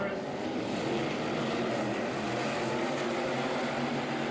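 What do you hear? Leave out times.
A pack of dirt-track Sport Mod race cars running together. Their V8 engines make a continuous loud drone, the pitch dipping and rising as the cars lap the oval.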